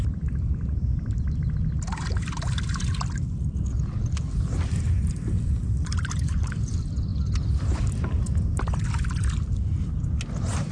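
Water lapping and trickling against a fishing kayak's hull in uneven splashy patches, over a steady low rumble.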